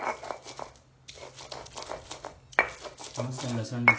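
A hand-held stone pestle pounding and rubbing garlic and red chillies on a rough stone grinding slab: quick scraping strokes, with three sharp stone-on-stone knocks that ring briefly, one at the start, one near the middle and one near the end.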